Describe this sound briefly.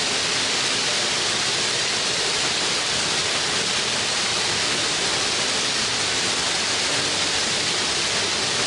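Loud, steady rush of flowing mountain-stream water, a constant even hiss with no break.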